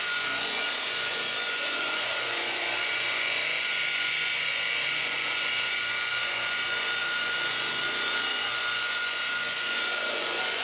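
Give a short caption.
DeWalt rotary polisher running steadily with its buffing pad pressed on car paint, a constant motor whine over the hiss of the pad rubbing, as it buffs scratches out of a painted rear spoiler.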